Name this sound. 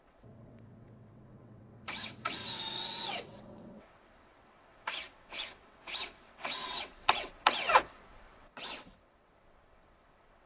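cordless drill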